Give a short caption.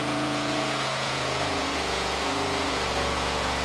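Chevrolet big-block 468 V8 running on an engine dyno, heard through the dyno cell's window. It runs hard at high revs.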